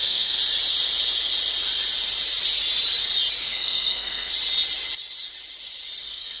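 Chorus of cicadas, a steady high buzzing hiss that swells and eases, which drops away sharply about two-thirds of the way through and carries on much fainter. Near the end a short low vocal sound falls in pitch.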